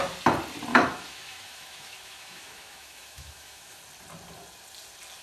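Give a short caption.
Walleye fillets frying in butter in a pan, a steady sizzle.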